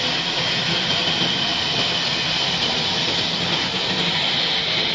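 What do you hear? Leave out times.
Band sawmill's blade cutting lengthwise through a long log: a steady hiss over the machine's running drone.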